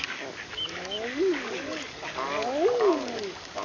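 Several birds calling at once: overlapping rising-and-falling calls, loudest about halfway through, with a few short high calls above them.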